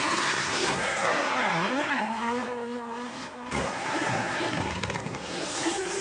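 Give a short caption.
Drift cars sliding at full throttle, their engines revving up and down in pitch over the hiss and squeal of spinning tyres. The sound changes abruptly several times as one car's run gives way to another's.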